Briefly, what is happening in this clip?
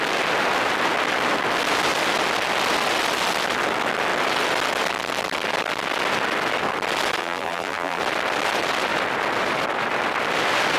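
Steady rush of airflow over a paraglider pilot's camera microphone in flight, an even loud hiss that dips briefly in its upper range now and then.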